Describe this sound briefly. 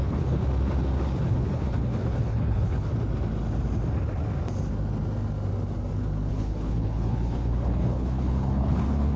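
BMW R 1250 GS boxer-twin engine under way through mountain bends.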